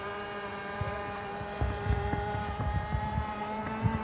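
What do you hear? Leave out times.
Rossi .60 two-stroke glow engine of a radio-controlled F-18 pusher-prop model jet running at full throttle in flight, a steady high-pitched buzz. It drops a little in pitch and fades as the plane passes and draws away.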